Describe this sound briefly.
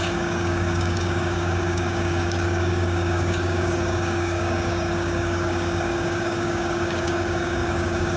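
Hot air rework station running steadily.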